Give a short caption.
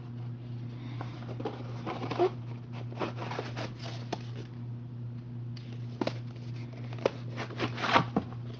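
Plastic VHS cassettes and cases being handled: scattered sharp clicks and clacks with short rustling bursts, over a steady low hum.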